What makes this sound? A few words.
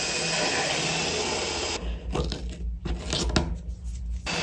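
power sander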